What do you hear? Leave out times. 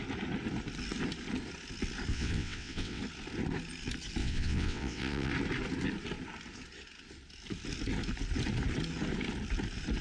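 Mountain bike riding down a rough, technical dirt trail: tyres rolling over rocks and roots and the bike rattling, with sharp knocks from impacts.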